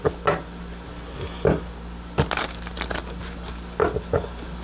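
A tarot deck being shuffled by hand: irregular sharp card slaps, about seven in five seconds.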